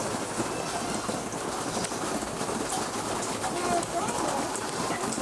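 Steady rain, an even hiss, with faint voices underneath.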